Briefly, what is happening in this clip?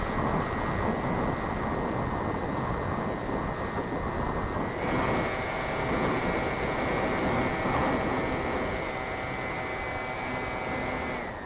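Onboard sound of a Robbe Cessna Cardinal radio-controlled model airplane in flight: its motor and propeller run with a steady high whine over a heavy rush of wind on the camera microphone.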